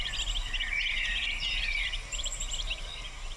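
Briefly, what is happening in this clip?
Small birds chirping: a dense, continuous stream of rapid high chirps.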